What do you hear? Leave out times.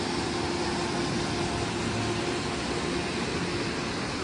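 River water rushing over rocks in a steady wash, the river running high after two days of heavy rain.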